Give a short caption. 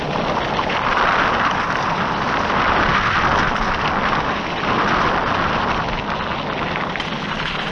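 Mountain bike tyres rolling over loose rock and gravel, with a steady crunch of stones and many small clicks and rattles from the bike.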